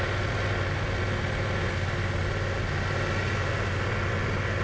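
Motorcycle engine running steadily with a low, even hum, picked up by a camera mounted on the bike's windscreen.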